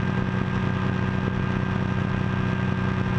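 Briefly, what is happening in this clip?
Ultralight floatplane's engine and pusher propeller running steadily in level flight, holding one unchanging pitch.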